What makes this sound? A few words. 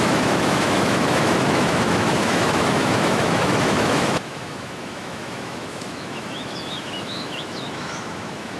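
flood water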